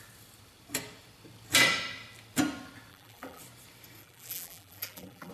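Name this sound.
impact wrench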